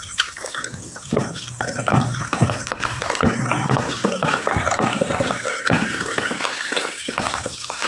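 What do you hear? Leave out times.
Footsteps sloshing and squelching through shallow water and mud in a waterlogged rice paddy, with many irregular sharp splats.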